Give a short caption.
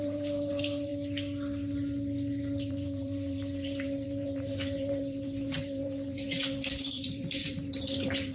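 A steady low droning hum with a higher overtone, sinking very slightly in pitch.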